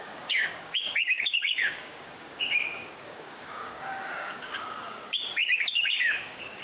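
Red-whiskered bulbul calling: a burst of quick, falling whistled notes about half a second in, a single short note, then another burst near the end.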